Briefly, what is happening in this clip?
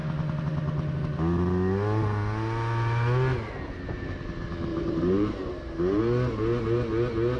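Yamaha Zuma scooter's two-stroke engine, fitted with a Malossi 70 cc cylinder kit and Malossi expansion pipe, revving under way.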